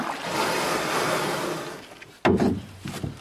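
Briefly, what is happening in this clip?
Canoe paddling on a lake.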